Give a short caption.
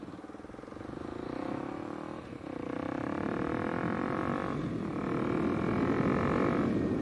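Kawasaki KLX300 single-cylinder four-stroke through a carbon Delkevic slip-on exhaust, pulling away through the gears.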